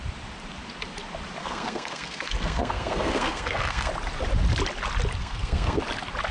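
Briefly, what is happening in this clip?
Kayak paddle strokes: the blades of a Braca VII Max paddle dip in and pull out of still water on alternating sides, with irregular splashes and drips.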